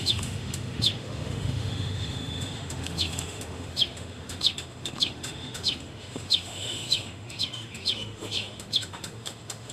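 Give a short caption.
Small birds chirping in quick, irregular calls, with now and then a longer rising or curving call, over a steady low background rumble.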